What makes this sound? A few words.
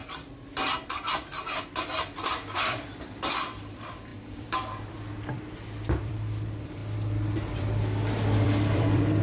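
scraping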